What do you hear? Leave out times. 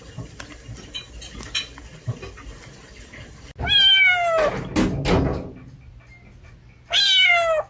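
Young kitten mewing.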